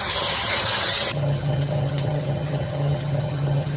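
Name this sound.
convection oven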